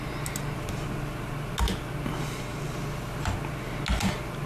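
A few separate sharp clicks of a computer keyboard and mouse, spread out over several seconds with two close together about four seconds in, over a faint low steady hum.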